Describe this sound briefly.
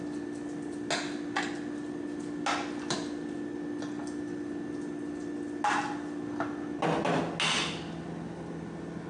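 A metal spoon clinking and scraping against a plastic food container as canned sardines are mashed and seasoned: separate sharp clicks, irregularly spaced.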